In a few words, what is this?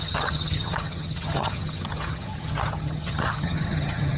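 footsteps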